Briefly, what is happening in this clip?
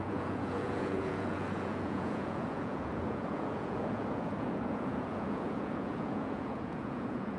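Steady city street noise of road traffic.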